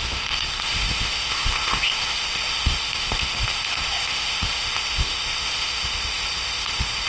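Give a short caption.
Raindrops ticking irregularly on a GoPro's housing over a steady hiss of rain.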